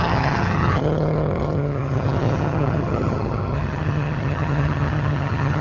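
A van's engine running close by: a steady low hum with road noise, changing abruptly a couple of times.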